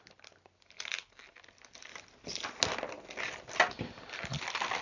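Clear plastic parts bag crinkling and crackling as it is handled. The crinkles start about a second in and come thicker and more often in the second half.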